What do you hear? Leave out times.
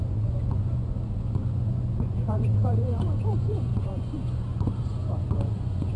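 A basketball being dribbled and bounced on a hard court: a string of sharp, irregular thumps.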